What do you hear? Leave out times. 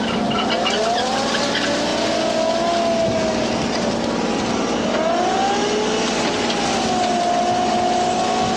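Kubota U35-4 mini excavator's diesel engine running steadily under load, driving a hydraulic brush cutter, with a whine that wavers up and down in pitch as the cutter works through reeds and grass.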